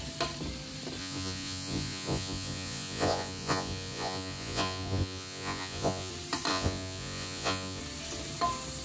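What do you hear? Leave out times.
Sliced torch ginger, chilies, shallots and tomato sizzling in hot oil in a wok while a spatula stirs and scrapes them. A steady hiss runs throughout, broken by frequent sharp clicks and scrapes of the spatula against the pan.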